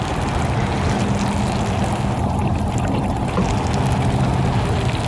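Chicken in thick masala sizzling in a steel tawa over charcoal while a wooden spatula stirs and scrapes it, with small crackles throughout. One sharper knock of the spatula against the pan comes about three seconds in, over a steady low hum.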